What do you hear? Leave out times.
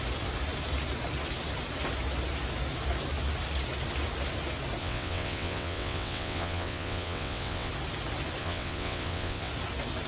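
Heavy rain falling steadily on a porch roof overhead, an even, unbroken rush of drops with no change in strength.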